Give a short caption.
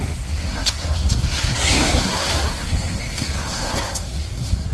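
Wind buffeting the microphone, over small waves lapping at a pebbly shoreline, with a few faint clicks.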